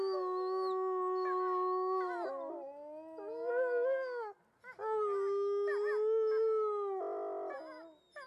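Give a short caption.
Gray wolves howling in a chorus: long howls held mostly on one pitch.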